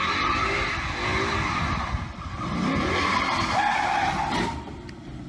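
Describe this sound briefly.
Car tyres squealing as a car drifts on pavement, its engine revving up and down.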